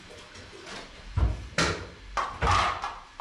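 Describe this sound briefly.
Scattered clinks and knocks of dishes and metal utensils on a tiled floor, with brief voices now and then.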